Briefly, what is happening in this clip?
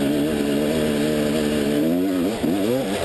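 Motocross bike engine revving as it rides over rough track, pitch climbing and falling over and over as the throttle opens and shuts, with brief drops at each throttle-off.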